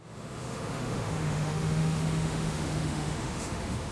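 Steady outdoor background noise like distant road traffic, fading in just after the start, with a low steady hum through the middle.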